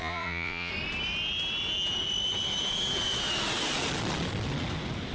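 Four-engined Ilyushin Il-76 jet flying low overhead, its turbofans running with a high whine that rises in pitch for about three seconds. The whine then fades into a broad rushing noise.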